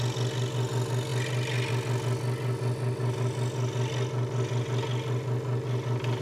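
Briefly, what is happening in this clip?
Hegner Multicut 2S scroll saw running steadily, its reciprocating blade cutting letters out of a thin wooden board with a rapid, even pulsing hum.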